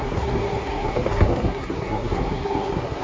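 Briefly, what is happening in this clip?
A hundred-year-old railway carriage running along the line, heard from its open end platform.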